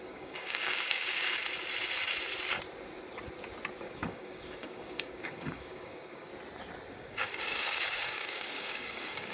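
Stick (arc) welding a steel pipe onto an LPG tank: the arc crackles and sizzles in two runs of about two seconds each, the second starting about seven seconds in. A few light ticks come in between.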